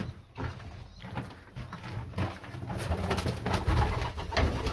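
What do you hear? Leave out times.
Racing pigeons cooing in a loft, a low throbbing coo that goes on throughout.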